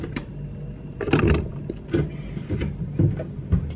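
Handling noise close to the microphone: a string of irregular knocks and rubs as the camera is handled, the loudest about one and a half seconds in.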